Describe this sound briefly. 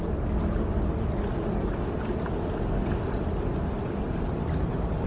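Sumida River water lapping and washing against the bank: a steady rushing noise over a low rumble, with many small splashes.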